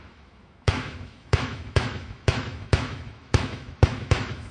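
Daytime fireworks shells bursting overhead in a rapid, uneven series of about nine sharp bangs, starting about a second in. Each bang has a short echoing tail.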